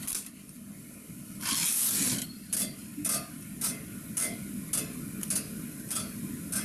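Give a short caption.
Single-bed knitting machine.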